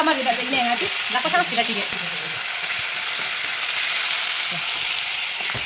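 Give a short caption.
Sliced onions and garlic sizzling in hot oil in a metal wok as they are stirred with a wooden spatula: a steady frying hiss.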